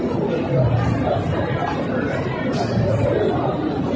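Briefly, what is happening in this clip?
A crowd of pilgrims talking at once: a steady hubbub of many overlapping voices, with no single speaker standing out.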